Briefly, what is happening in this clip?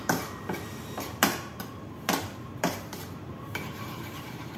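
A utensil clinking against a ceramic bowl in irregular taps while eggs are beaten.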